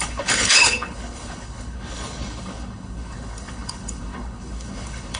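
Metal parts of a trailing arm and bearing press kit knocking together as they are handled: one sharp metallic clank with a short ring about half a second in, then light clicks and taps.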